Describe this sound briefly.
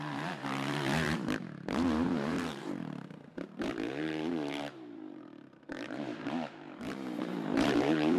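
A motocross dirt bike engine revving hard, its pitch climbing and falling again and again as the throttle is opened and shut.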